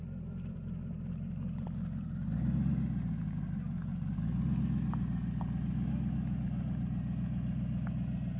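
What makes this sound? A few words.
motorcycle engine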